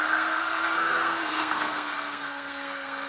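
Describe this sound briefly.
Yamaha YZF-R6 inline-four engine heard from on board at speed, with wind rushing past.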